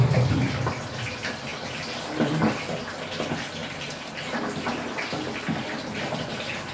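Cornstarch-breaded chicken drumsticks sizzling in hot oil in a wok, a steady hiss full of small crackles.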